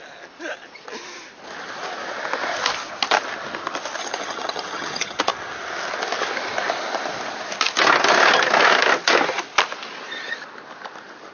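Skateboard wheels rolling over concrete pavement, broken by sharp clacks of the board popping and landing. A louder, rougher stretch comes about seven and a half seconds in and ends in two sharp impacts, then the rolling fades.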